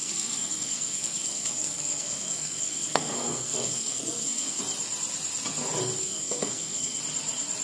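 Perforated steel slotted spoon knocking and scraping against a kadai as fried fritters are lifted out of the oil, a sharp clink about three seconds in and a few lighter knocks around five to six and a half seconds. A steady high-pitched trill runs underneath.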